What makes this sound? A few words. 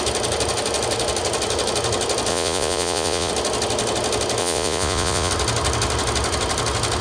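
sewing machine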